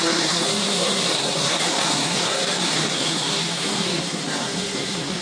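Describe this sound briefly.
Gas-engine pressure washer running steadily, with the hiss of its high-pressure water spray on concrete.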